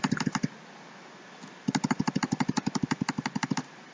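Computer keyboard clicking in two fast, even runs of about a dozen key clicks a second, with a pause of about a second between them, as lines of code are deleted key by key.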